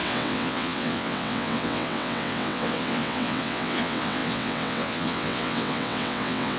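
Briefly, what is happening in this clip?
Steady sizzling of food cooking on a hot stone over a fire, with scattered crackles and pops throughout.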